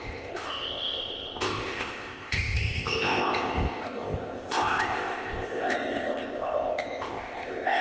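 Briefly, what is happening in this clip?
Badminton rally.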